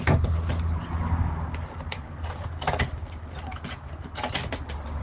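Scissors trimming overhanging paper strips from a glued paper collage: a few separate short snips, with paper rustling between them.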